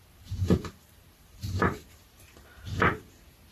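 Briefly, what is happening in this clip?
Kitchen knife slicing a peeled, cooked sweet potato into rounds, the blade knocking through onto a paper napkin over a stone countertop.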